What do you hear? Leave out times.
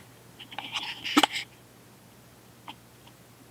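Handling noise as the camera is moved about.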